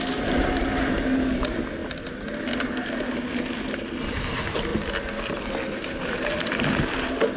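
Bicycle rolling along a sandy dirt trail: tyres on the sand and rattles over bumps, with a steady hum that wavers a little in pitch, and a sharp knock about seven and a half seconds in.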